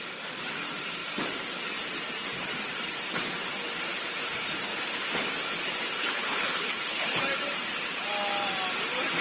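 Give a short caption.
Beer bottling line running: a loud, steady din of machinery and glass bottles jostling on the conveyors.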